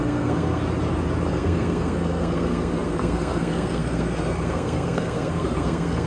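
Steady hum and whir of a powered-up Mitsubishi RC32-B CNC cylindrical grinder, a low even tone under a constant hiss.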